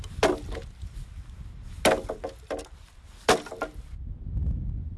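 Axe chopping into a log: three sharp strikes about a second and a half apart, over gusty wind rumbling on the microphone. The chopping stops about four seconds in, leaving only the wind.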